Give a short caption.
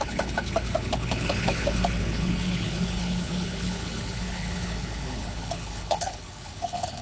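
Beaten egg sizzling in a hot pan over a gas burner, with a steady low engine rumble of passing vehicles underneath.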